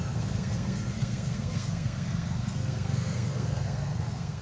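A steady low engine rumble under an even background hiss.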